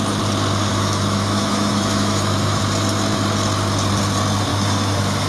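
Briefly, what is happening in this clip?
Farmall Cub tractor's small four-cylinder gasoline engine running steadily with an even, unchanging hum, now warmed up after a cold start.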